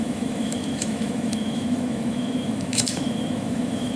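A few small metallic clicks, with a sharper double click about three seconds in, as the miniature 1:3.5 scale Mauser 98k rifle model is handled in gloved hands. A steady low hum runs underneath.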